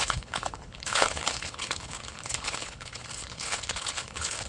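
Packaging crinkling and rustling as it is handled and opened to get at diamond painting drills, with irregular crackles throughout.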